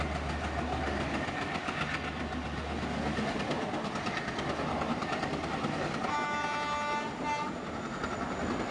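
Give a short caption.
Twin WDM3D ALCO diesel locomotives passing close under power, their engines chugging with a deep steady note.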